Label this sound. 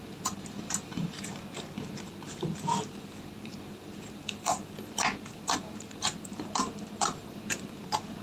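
slime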